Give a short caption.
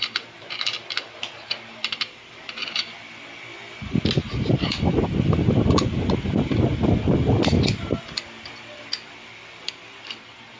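Small metal clicks and taps of 1911 pistol parts being handled and fitted together by hand.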